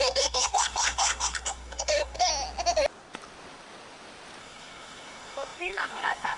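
Rapid, high-pitched laughter that cuts off abruptly about two and a half seconds in. The rest is the steady rush of surf and wind, with a couple of short shouts near the end.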